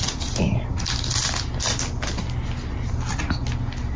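Foil Pokémon booster pack wrapper crinkling and tearing as it is pulled open by hand: faint short rustles and rips, most of them in the first two seconds.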